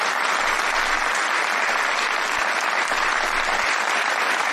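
Steady audience applause.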